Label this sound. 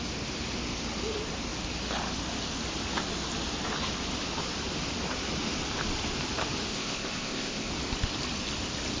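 running water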